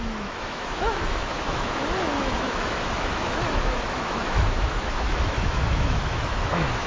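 Steady rush of flowing stream water. A voice gives a short falling cry right at the start, and a few faint vocal sounds come later.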